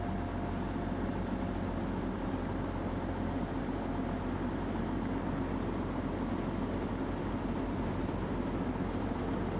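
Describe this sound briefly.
First Great Western HST, a Class 43 diesel power car with Mark 3 coaches, running slowly into a station platform. Its diesel engine gives a steady low drone.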